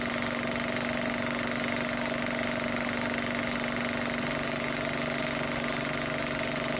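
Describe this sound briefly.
A rapid mechanical clatter over a steady hum.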